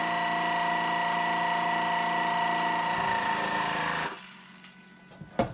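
Countertop vacuum sealer's pump running steadily in its gentle mode for a bag holding liquid, then cutting off about four seconds in. A sharp click follows about a second later.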